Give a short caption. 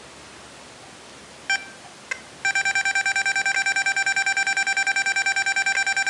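XP Deus remote's key beeps: a few single short beeps as buttons are pressed.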